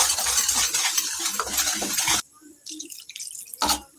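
Water pouring from a glass into buckwheat flour in a bowl while it is stirred into batter, a steady splashing hiss that cuts off abruptly about two and a half seconds in. Near the end come two sharp knocks as a wire whisk works against the bowl.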